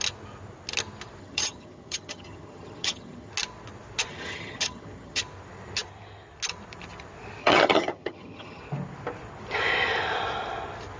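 Socket ratchet clicking in short, even strokes, a little under two a second, as it backs out an alternator mounting bolt that has just started to loosen. About seven and a half seconds in comes a single loud metal clank, then a brief rustling scrape.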